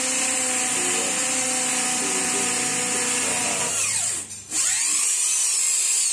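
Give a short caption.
Corded electric drill boring a hole into a wooden lid, its motor whining steadily.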